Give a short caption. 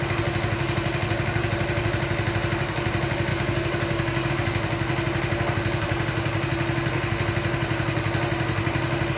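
Honda Chaly's small four-stroke single-cylinder engine idling steadily. A small rattling tick runs under the idle, which the owner suspects comes from the cylinder head or the cam chain.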